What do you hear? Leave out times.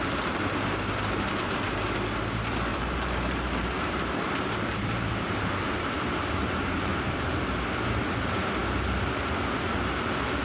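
Heavy tropical rain beating steadily on a moving car, heard from inside the cabin, with a low rumble of engine and tyres on the wet road underneath.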